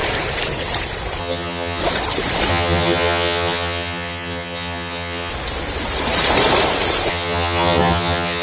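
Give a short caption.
Small sea waves lapping and washing around algae-covered rocks in shallow water.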